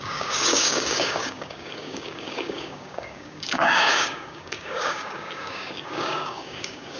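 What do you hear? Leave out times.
Instant noodles being slurped up from chopsticks.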